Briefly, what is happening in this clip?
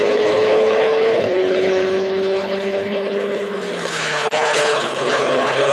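Ferrari 488 Evo race car's twin-turbo V8 driven hard uphill, its engine note rising and falling as it shifts and brakes for bends.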